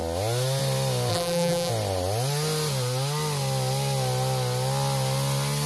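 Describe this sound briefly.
Chainsaw cutting through wood, its engine pitch sagging and recovering under load.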